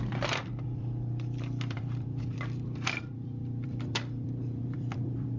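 Wooden picture frames being shuffled against each other and against glassware in a wire shopping cart: a few knocks, clinks and scrapes, over a steady low hum.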